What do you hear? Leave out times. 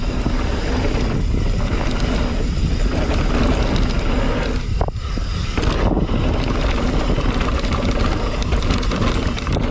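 Wind rushing over the microphone and mountain-bike tyres rolling fast over a dirt jump trail, a steady rushing noise.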